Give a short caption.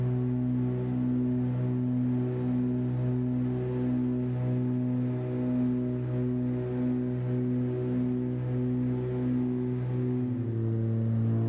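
Propeller aircraft's engines droning inside the cabin in flight, with a regular throb from the propellers beating against each other.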